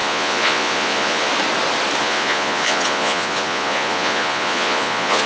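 Steady outdoor hiss with four short, sharp clicks scattered through it, the loudest about two and a half seconds in.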